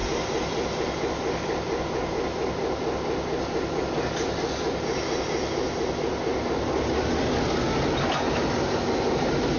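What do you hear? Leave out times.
EMD SW-800 switcher locomotive working.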